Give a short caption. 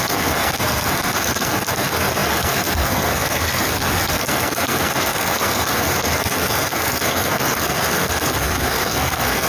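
Steady rain falling, an even wash of noise with scattered sharp taps of individual drops hitting a surface.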